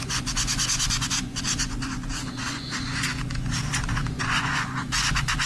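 Felt-tip marker scratching faintly across paper in quick short strokes, several a second, while colouring in, with a denser run of strokes about four and a half seconds in.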